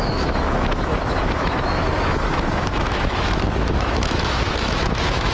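Wind rushing over the microphone of a moving motorcycle, with the bike's engine and road noise as a steady rumble beneath.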